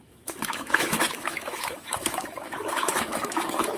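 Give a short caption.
A hand swishing and splashing vigorously in a tub of soapy water while scrubbing a small plastic toy vehicle, after a quieter start with a couple of light knocks.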